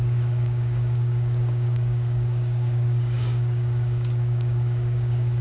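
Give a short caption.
A steady low hum, one constant tone, runs through.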